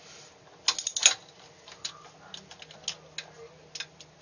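Light metallic clicking from a Perkins 4-108 diesel's rocker arm rocked by hand against its valve stem: a quick run of about five clicks about a second in, then scattered single clicks. The free play shows the valve has clearance.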